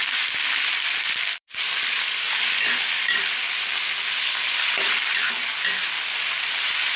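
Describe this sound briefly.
Sliced green beans frying in hot oil in a wok.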